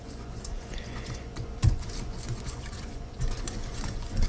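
Wire whisk beating a thin sauce in a bowl, its wires clicking rapidly and irregularly against the bowl's sides.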